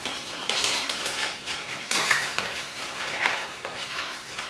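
Paper banknotes and a clear plastic zipper pouch rustling in short irregular bursts as bills are handled and slipped in and out of the pouch.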